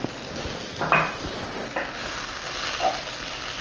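Ground beef filling with onion, peppers and tomato frying in a pan: a steady sizzle that thickens about halfway, with a few short scrapes of the stirring utensil.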